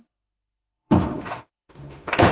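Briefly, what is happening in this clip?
Refrigerator door being opened and shut while drinks are put inside: three short bursts of knocking and rattling with dead silence between them.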